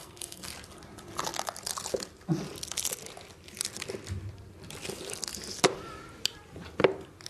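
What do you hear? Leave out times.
Plastic chocolate-bar wrappers crinkling and rustling as two people bite and tug at them with their teeth to tear them open, with scattered sharp crackles.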